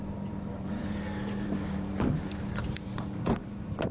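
Car door being handled, with a few sharp knocks and clunks, the loudest about two seconds in and another near the end, over a steady low hum.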